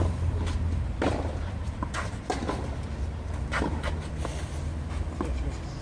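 Tennis ball struck back and forth by racquets in a rally on a clay court, starting with a serve: five hits about a second and a half apart, alternately louder and fainter, with footsteps on the clay in between.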